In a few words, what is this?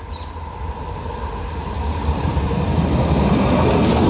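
tram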